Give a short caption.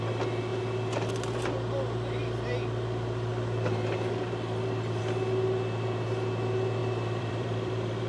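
Diesel engine of a Kubota mini excavator running steadily under load while its bucket digs and dumps dirt in a trench.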